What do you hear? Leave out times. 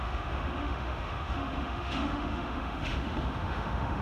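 Freight train with CN diesel locomotives rolling past: a steady rumble of engines and wheels, with occasional clicks from the wheels on the rails.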